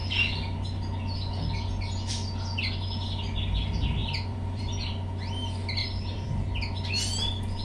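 Small songbirds twittering: a busy stream of short, high chirps and trills.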